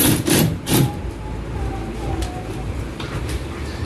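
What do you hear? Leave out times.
Hand ratchet wrench on an extension clicking in short strokes as it works an engine mount bolt.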